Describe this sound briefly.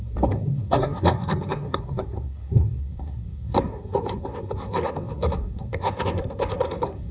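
Hobby knife blade scraping leftover paint out of the seams and vents of a die-cast metal toy car body after chemical stripping: a run of short, irregular scratches and small clicks of steel on metal.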